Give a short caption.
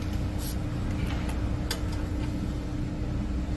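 A steady low rumble with a constant hum, like a running engine or machine, with a few sharp metallic clicks as a hand tool is worked in a broken bolt's hole.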